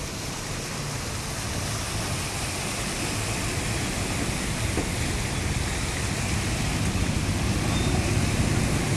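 Motorcycles and a car driving through floodwater: low engine rumble mixed with the steady wash of water pushed aside by their wheels. It grows louder toward the end as the bikes pass close.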